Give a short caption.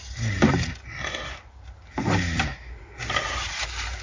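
Fresh engine oil glugging out of a plastic jug into the engine's oil filler neck, in two gulping pulses as air bubbles back into the jug.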